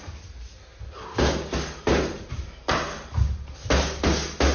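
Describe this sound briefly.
Punches and a round kick landing on a training partner's boxing gloves and guard: about ten sharp smacking thumps in quick combinations, some two or three in a row.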